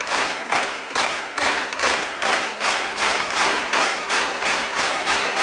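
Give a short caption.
An audience applauding: after a near-silent pause, a clap or two.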